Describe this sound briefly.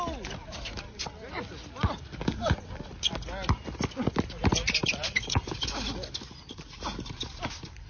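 A basketball being dribbled and bounced on asphalt, sharp bounces throughout.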